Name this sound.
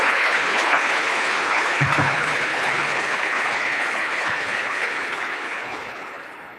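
applause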